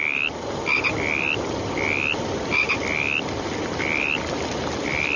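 Frogs calling: a short, upward-sliding chirp repeats about once a second. Sharp double clicks come twice, over a steady low background hiss.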